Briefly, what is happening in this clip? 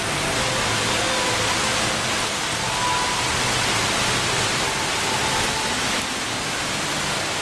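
Heavy monsoon rain pouring steadily onto a stand of trees, an even dense hiss.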